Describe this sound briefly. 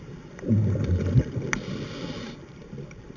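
Scuba diver breathing through a regulator underwater.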